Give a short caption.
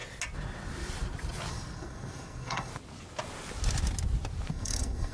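Socket ratchet with an extension working a 10 mm ignition coil-pack bolt loose: a few isolated sharp metal clicks.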